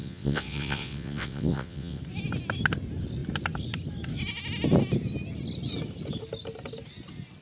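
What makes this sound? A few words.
goat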